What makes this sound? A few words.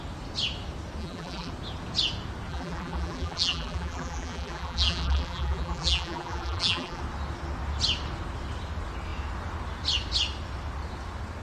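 bird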